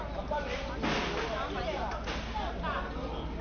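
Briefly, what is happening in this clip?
Several people talking over one another in busy workplace chatter.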